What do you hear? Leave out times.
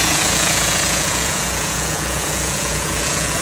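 Pressure washer engine running steadily under the continuous hiss of high-pressure water jets from a Whisper Wash Maxima 36-inch surface cleaner as it is pushed over wet concrete.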